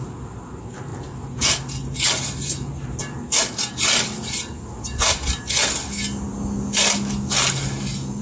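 Steel shovel blade scraping and chopping into dry, dusty soil and grass roots: a run of sharp scrapes, roughly one every half second to second, starting about one and a half seconds in.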